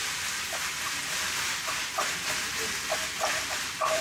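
Sliced red onions sizzling in oil and ghee in a frying pan: a faint, steady hiss with scattered small pops and crackles.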